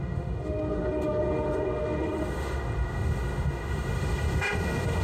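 A distant train horn sounds one long blast, starting about half a second in, over the low rumble of the passing train and wind. There is a single brief ding near the end.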